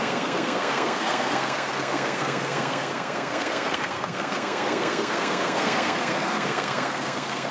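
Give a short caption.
Sea water washing and splashing over flat shore rocks.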